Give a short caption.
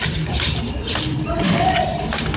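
Cardstock and paper pages of a handmade explosion gift box rustling and flicking as they are unfolded and turned by hand, a run of short, sharp paper clicks.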